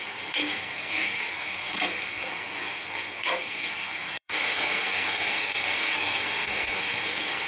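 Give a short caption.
Onion-tomato masala sizzling in oil in a metal kadhai while a spoon stirs it, with scraping and a few sharp clinks of the spoon against the pan.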